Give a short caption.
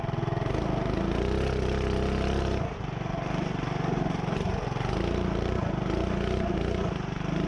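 Mini bike's small single-cylinder engine running under throttle while riding, its pitch rising and falling as the throttle is opened and eased off.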